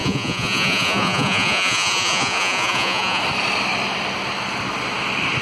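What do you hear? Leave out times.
Steady hiss of car tyres on a wet, slushy road, swelling and fading as cars pass.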